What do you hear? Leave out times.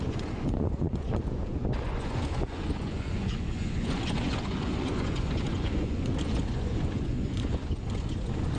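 Wind buffeting an action camera's microphone on a mountain bike descent, over a steady rumble of tyres on a rough, stony trail with the bike rattling and knocking.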